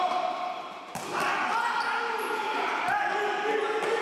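Futsal being played in an echoing sports hall: players' voices calling out, with sharp ball kicks about a second in and again near three seconds.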